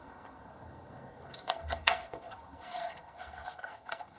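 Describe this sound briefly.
Handling noise from a small homemade box fan's case being turned over in the hands: a few faint sharp clicks and knocks.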